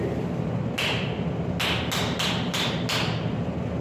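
Thin painter's glove being pulled and snapped on the hand: one sharp snap about a second in, then five quick snaps in a row. A steady low hum runs underneath.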